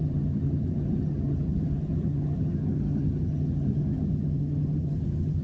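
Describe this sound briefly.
Boeing 737-500 on its takeoff roll heard from inside the cabin: the CFM56-3 engines at takeoff thrust and the wheels on the runway make a loud, steady low rumble.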